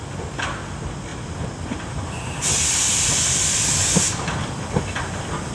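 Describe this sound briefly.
Replica 1860s American-type (4-4-0) steam locomotive approaching and passing at low speed.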